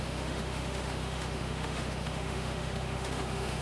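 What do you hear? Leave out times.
Tractor engine running steadily as it pulls an old-time corn binder through standing corn, the binder working as it cuts the stalks.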